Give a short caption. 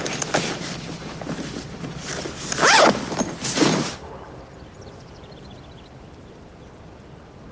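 Zipper of a handbag being opened and its contents rustled.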